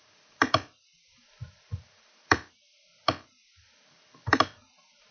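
Computer mouse button clicking, five or six sharp clicks, some in quick pairs, with a few softer low taps between them.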